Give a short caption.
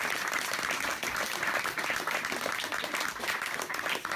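Audience applauding: a steady, dense spread of hand claps.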